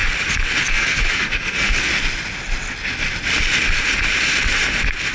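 Running footsteps on a rocky hill path, about three a second, each landing jolting a body-worn action camera, with wind blowing on the microphone.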